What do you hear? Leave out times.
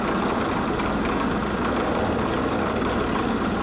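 Benchtop drill press running steadily with a thin bit over the leather sheath, used to drill holes through the thick leather.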